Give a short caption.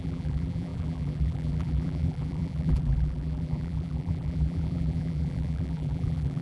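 A BMW driving along the road, heard from inside the cabin: a steady low rumble of engine and road noise, with a hum that changes pitch a few times.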